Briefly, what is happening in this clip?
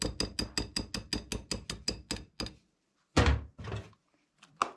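Batter being beaten by hand in a metal bowl.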